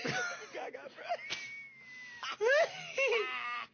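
A man's high-pitched, strained laughter and squealing wails as he tries to hold the laugh in, breaking off sharply just before the end.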